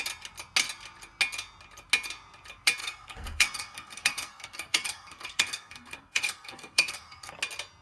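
Press working a homemade driver down onto the small end of a Cummins 4BT connecting rod, pressing a new wrist pin bushing into the bore: a run of irregular sharp metallic clicks, about two to three a second, each with a short ring. The clicks stop near the end.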